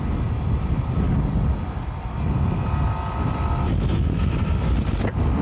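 Yamaha R15 V4's 155 cc single-cylinder engine running at road speed, speeding up from about 87 to 98 km/h, under heavy wind rumble on the microphone. A short knock comes about five seconds in.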